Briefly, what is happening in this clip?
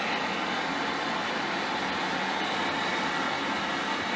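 Hose-fed gas brazing torch burning steadily with a constant hiss as its flame heats a copper pipe joint.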